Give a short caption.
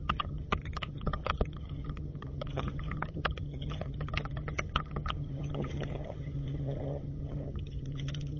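A steady low engine-like hum, with scattered sharp clicks and knocks of wet stones and shards shifted underfoot and by hand on a stony foreshore.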